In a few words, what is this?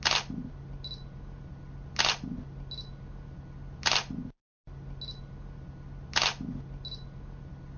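camera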